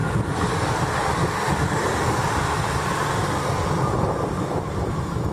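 Koleje Małopolskie electric multiple unit passing close at speed: a steady rumble and rush of wheels on rail that carries on after the last car has gone by.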